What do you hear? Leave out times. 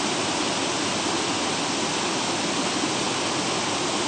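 Small waterfall and the shallow stream below it rushing and splashing over rock ledges: a steady, even rush of water.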